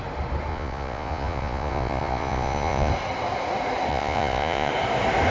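SRT Red Line electric commuter train pulling into the platform, a steady rumble of wheels and motors that grows gradually louder as it approaches.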